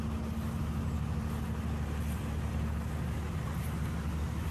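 Water pouring over a small waterfall in a creek: a steady, loud, low rushing that does not let up.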